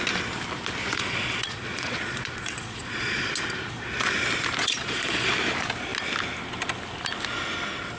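Footsteps through dry conifer needle litter and dead twigs, with irregular sharp snaps and crackles of twigs breaking underfoot over soft rustling.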